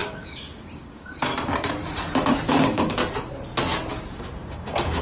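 Scattered knocks, clicks and rubbing as a large aluminium sheet panel is handled and shifted at an English wheel.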